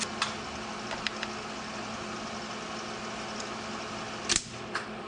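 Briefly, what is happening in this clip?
MIG welder arc crackling as a broken stud is welded onto a car vent wing window frame.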